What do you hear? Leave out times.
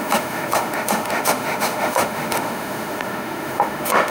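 A large kitchen knife chopping green chillies finely on a wooden cutting board.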